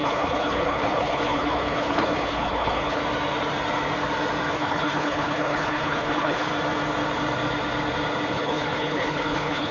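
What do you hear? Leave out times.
Baoji CS6250B geared-head lathe running, its 7.5 kW motor and headstock gearing giving a steady mechanical hum with a constant tone.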